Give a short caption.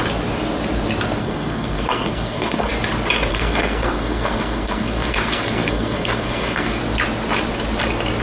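Close-miked chewing and wet mouth sounds of a person eating soft, creamy pasta shells, with many small clicks and smacks scattered throughout.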